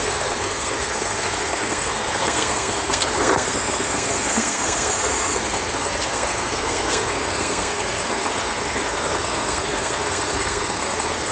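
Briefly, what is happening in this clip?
Steady rush of a flowing stream.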